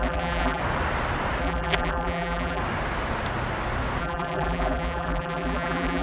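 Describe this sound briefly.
Steady outdoor background hiss.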